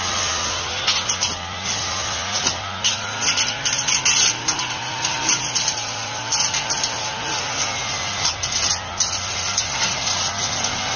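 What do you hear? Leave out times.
Backpack brush cutter engine running steadily while it cuts lawn grass, its pitch wavering a little, with frequent sharp clicks throughout.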